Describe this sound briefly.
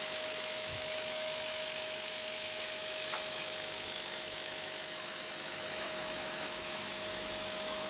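CO2 laser cutting machine running while it cuts acrylic: a steady, loud hiss of machine noise.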